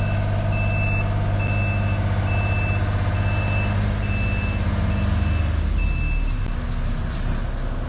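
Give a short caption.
A heavy truck's engine running.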